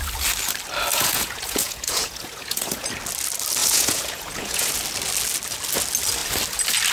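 Footsteps crunching and rustling through dry leaves and brush, with scattered twig snaps and clicks, over a small creek trickling.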